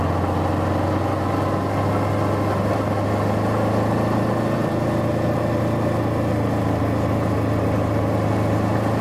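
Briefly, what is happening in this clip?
Suzuki GW250 Inazuma's 248 cc parallel-twin engine running under way in town traffic, heard from the bike with road and wind noise. The engine note stays steady.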